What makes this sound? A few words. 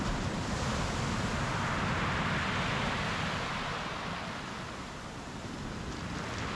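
sea waves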